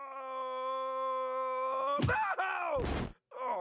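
A man's voice holds one long, steady cry for about two seconds. The cry then bends down and falls away. About three seconds in comes a short burst of noise, a puff or thud.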